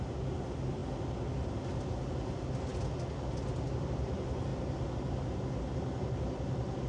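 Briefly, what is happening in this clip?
Steady drone of a semi-truck's diesel engine with tyre and road noise, heard from inside the cab while cruising at an even speed.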